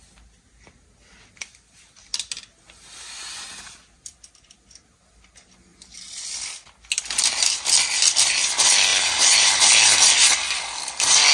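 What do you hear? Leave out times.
Toothed plastic ripcord pulled through a Riplash Racers toy car launcher, a rapid rasping ratchet that revs up the toy car's wheels.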